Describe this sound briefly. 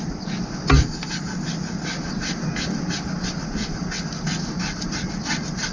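Gloved hands rubbing along a landing-net handle over a steel bowl, stripping its old paint, giving faint scratchy rubbing strokes.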